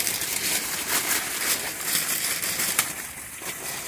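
Continuous crinkling and rustling of the paper wrapping used on grape bunches as it is handled and pulled off, with no low rumble.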